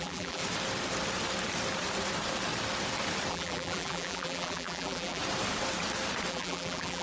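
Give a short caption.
Steady rain falling, with scattered individual drops ticking through it. A single steady tone sits quietly under the rain.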